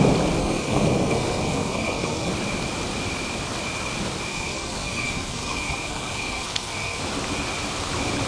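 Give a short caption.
Thunder rumbling over steady rain.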